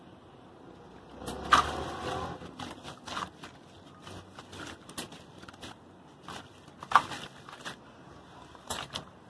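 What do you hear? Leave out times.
Hands crumbling and squeezing wet cement and sand in a plastic basin of water, giving irregular splashes, squelches and small crackles.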